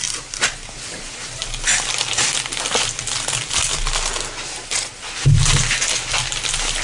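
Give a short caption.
Crinkling and rustling of a foil trading-card pack wrapper and clear plastic sleeve being handled.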